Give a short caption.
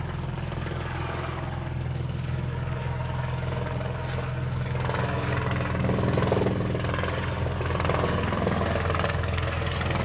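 Police helicopter circling overhead, its rotor and engine a steady low drone.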